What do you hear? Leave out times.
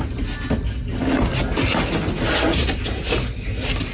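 Scattered clicks and knocks of a hand crimping tool being worked to press a lug onto a power cable.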